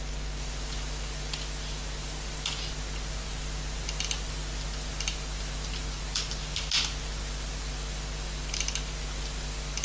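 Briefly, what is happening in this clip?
Computer keyboard being typed on in sparse, irregular keystrokes.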